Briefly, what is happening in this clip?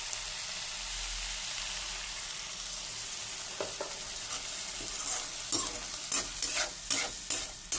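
Capsicum and freshwater algae sizzling as they fry in a steel wok.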